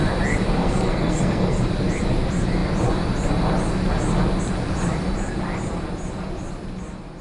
石門區尖鹿里, New Taipei City - Bird and Wind Turbines
Traffic Sound, Bird calls, Wind Turbines
Sony PCM D50 + Soundman OKM II
New Taipei City, Taiwan